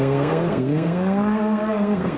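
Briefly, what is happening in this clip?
Rally cars accelerating hard out of a corner, one after another, their engines revving up and dropping at each gear change. There are abrupt cuts from one car to the next.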